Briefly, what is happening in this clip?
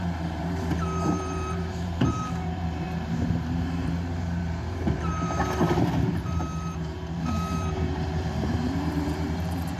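CAT 299D3 compact track loader's diesel engine running steadily while it grades dirt, with a whine that rises and falls in pitch as it manoeuvres.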